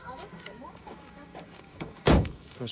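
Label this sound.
car door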